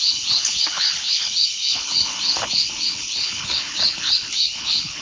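A calling animal's high chirp repeated steadily about four times a second, with faint scattered taps underneath.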